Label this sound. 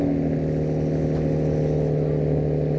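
car engine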